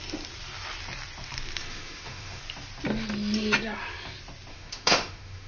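Metal spatula working on a stovetop griddle as a cooked paratha is lifted off: faint scraping and handling, then one sharp clatter about four and a half seconds in.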